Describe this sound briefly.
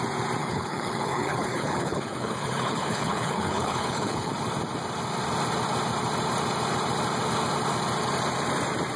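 1990 Mazda Miata's 1.6-litre twin-cam four-cylinder engine idling roughly, heard up close in the open engine bay. The owner says the idle speed is at spec while the engine rocks back and forth, and suspects a possible crankshaft problem.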